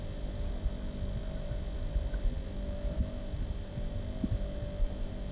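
Steady electrical hum with faint constant high tones, the background noise of a computer recording setup, broken by a few soft low thumps.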